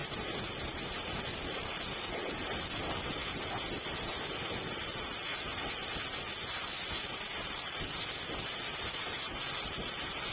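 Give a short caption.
Heavy rain mixed with small hail falling in a steady, dense downpour.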